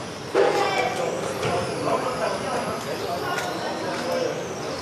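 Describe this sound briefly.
Several electric RC touring cars racing, their motors whining up and down in pitch as they accelerate and brake.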